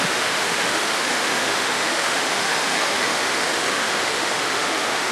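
Steady rush of a large waterfall: an even hiss of falling water that holds level throughout.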